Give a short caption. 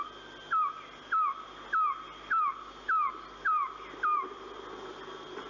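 Philippine trogon calling.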